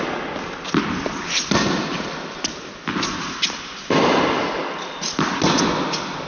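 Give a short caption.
Tennis rally on an indoor hard court: a serve.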